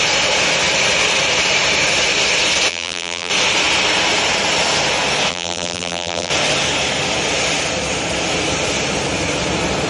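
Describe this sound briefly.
Jet engines of a Boeing 737-700 BBJ, its twin CFM56-7 turbofans, running at taxi power: a steady jet whine and rush.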